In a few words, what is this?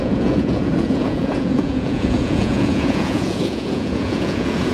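freight train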